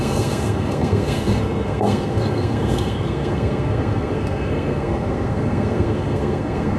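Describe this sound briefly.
Hands kneading maida dough in a steel bowl, a steady soft rubbing.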